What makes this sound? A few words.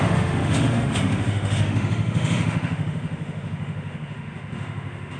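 engine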